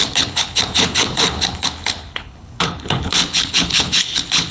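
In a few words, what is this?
ratchet wrench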